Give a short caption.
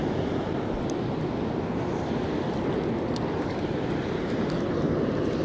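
River water rushing steadily over a shallow, rocky stretch of current.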